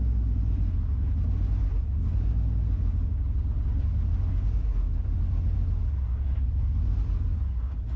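Steady low rumble of a Volkswagen Kombi camper van driving slowly, heard from inside the cab.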